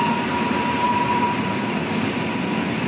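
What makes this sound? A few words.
electric train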